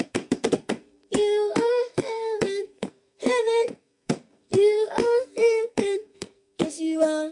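A child's voice singing short, high, wordless notes, with sharp clicks between them and a quick run of clicks at the start.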